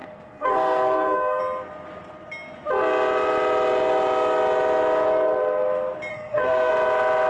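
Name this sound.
train horn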